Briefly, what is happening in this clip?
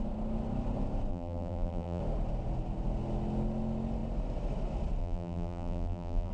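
Car engine heard from inside the cabin, pulling hard in third gear with its pitch rising from about 2,800 to over 4,000 rpm.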